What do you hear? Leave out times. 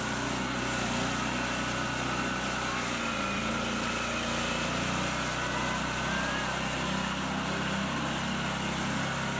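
Mini tractor's small engine running steadily as it tows a load of children on a board through mud.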